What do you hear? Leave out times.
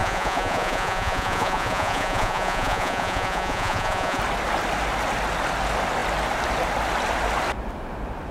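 A soft, steady hiss.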